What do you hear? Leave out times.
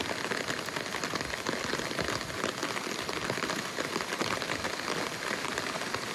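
Steady rain falling, with many small drops ticking on wet hard surfaces.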